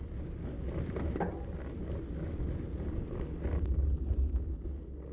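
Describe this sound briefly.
Wind buffeting the microphone of a camera riding on a moving mountain bike, with a steady low rumble of tyres on a dirt track and occasional rattles and clicks.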